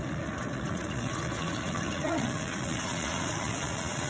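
Minced garlic sizzling steadily in hot oil in a wok, with some faint crackles, as oyster sauce is poured in. A low steady hum runs beneath it.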